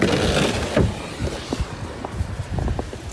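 Rear liftgate of a Ford Escape being unlatched and opened: a few clicks from the release and latch, a second or so of rustling noise as the gate goes up, and a sharper click about a second in.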